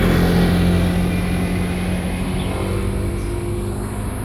Xiaopingding, Tamsui Dist., New Taipei City - Insect sounds
In the morning, Birds singing, Insect sounds, traffic sound, Binaural recordings, Sony PCM D50 + Soundman OKM II